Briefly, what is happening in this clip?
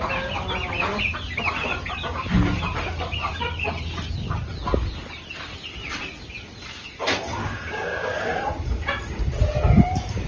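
A flock of country chickens, Kadaknath and Aseel breeds, clucking and calling together in a shed.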